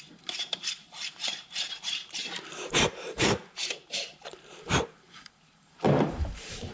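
Coffee distribution tool turned on top of a filled espresso portafilter: a run of light scraping and clicking with a few sharper knocks, then a louder knock about six seconds in.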